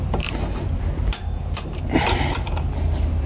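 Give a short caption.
VANPO quarter-inch-drive torque wrench ratcheting and clicking as bolts on the front wheel are tightened to 22.5: a series of separate sharp metallic clicks, one of them with a brief ring.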